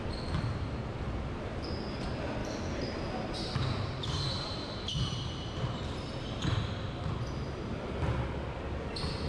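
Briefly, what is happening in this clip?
Basketballs bouncing on a hardwood court, the knocks coming irregularly throughout, with short high sneaker squeaks and players' voices ringing in a large gym hall.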